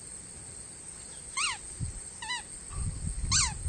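A dog's squeaky toy squeaking three times, each squeak a short whistle falling in pitch, the middle one wavering. A steady high-pitched insect drone runs underneath.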